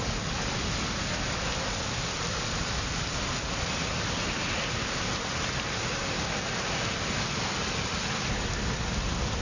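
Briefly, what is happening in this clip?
Steady, loud rushing of a large fuel fire burning in an industrial live-fire training prop, mixed with the spray of firefighting hose streams.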